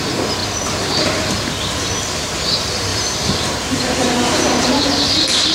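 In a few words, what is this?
bird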